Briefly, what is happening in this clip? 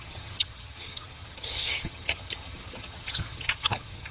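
Eating ice cream: irregular small clicks and scrapes of a plastic spoon in a paper ice-cream cup, with chewing and mouth sounds.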